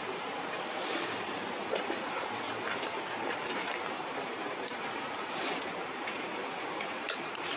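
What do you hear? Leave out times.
Steady outdoor insect chorus.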